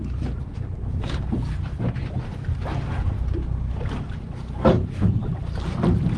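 Boat engine idling steadily at sea, with wind buffeting the microphone and water washing along the hull. A few louder, sharper sounds come about four and a half and five and a half seconds in.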